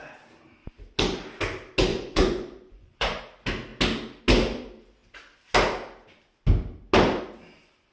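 A series of about a dozen sharp knocks, roughly two a second with a couple of short pauses, starting about half a second in.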